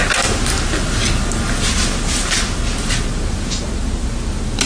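A laptop and phone being picked up off a kitchen counter, giving faint handling clicks and knocks over a low steady room hum, with one sharp click near the end.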